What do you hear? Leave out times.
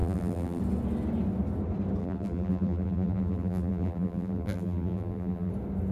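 Inside a Nissan Diesel ADG-RA273MAN city bus under way: the diesel engine and drivetrain drone steadily, with road noise and a few short rattles from the cabin fittings.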